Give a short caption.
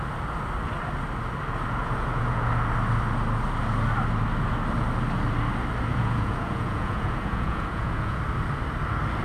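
An SUV driving slowly through a parking lot, its engine and tyres making a steady low rumble over the hum of traffic.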